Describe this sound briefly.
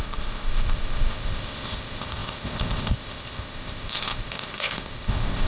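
Graphite pencil scratching over sketch paper in quick shading strokes, picked up close by a clip-on microphone at the drawing wrist, with a low rubbing rumble.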